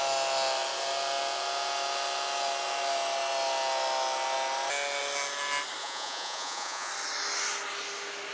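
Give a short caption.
Vevor 12.5-inch benchtop thickness planer running with a steady motor whine that shifts in pitch several times as boards feed through.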